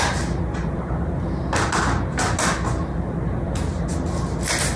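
Kitchen knife cutting the ends off a raw carrot on a plate: a few short, crisp cuts and taps of the blade on the plate, one near the start, several close together about two seconds in, and one near the end.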